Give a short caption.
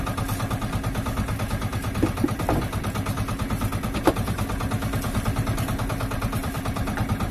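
Outrigger fishing boat's small engine running steadily at an even speed, with a few short knocks.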